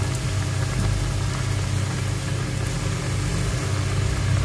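Breaded chicken leg pieces deep-frying in hot oil, a steady sizzling and bubbling over a low steady hum.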